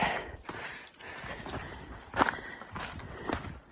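A hiker's footsteps on a forest trail, faint, with a few scattered sharp taps.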